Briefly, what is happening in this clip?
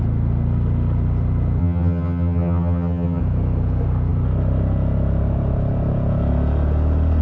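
Four-wheeler (ATV) engine running steadily as it is ridden, its note rising and falling a little with the throttle.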